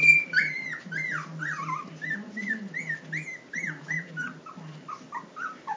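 A Tibetan Terrier puppy whining: a run of short, high whimpers, about three a second, loudest at the start and growing fainter toward the end.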